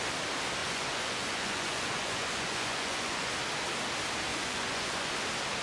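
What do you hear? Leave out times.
Steady, loud hiss of static with nothing else heard: the soundtrack carries only recording noise, not the fight or the crowd.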